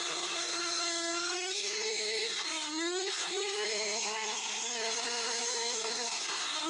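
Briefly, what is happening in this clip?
EARTHMAN TR-100 electric trim router running with a high, steady whine, cutting along the edge of a wooden board.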